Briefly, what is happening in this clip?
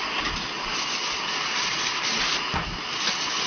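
Continuous rustling and crinkling of an artificial Christmas tree's plastic branches being handled and spread, with many small clicks.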